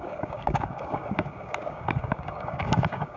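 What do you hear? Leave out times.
Sea water washing and sloshing along the shore, with scattered small clicks and knocks from a spinning reel being cranked and handled.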